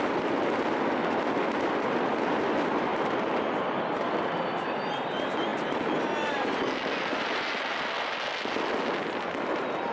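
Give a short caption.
Aerial fireworks and firecrackers going off in a continuous crackle of many small bursts, over a crowd's voices.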